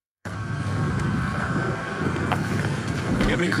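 Wind rumbling on a handheld camera's microphone, with a thin steady high tone under it, starting after a brief silence at the very beginning. A man's voice starts near the end.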